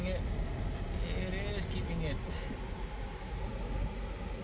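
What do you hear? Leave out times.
Steady road and engine noise inside the cab of a 2019 Ford Ranger cruising on the highway at about 53 mph, a constant low rumble.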